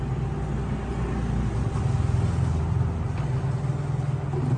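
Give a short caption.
Canon PIXMA G3012 ink tank printer's mechanism running.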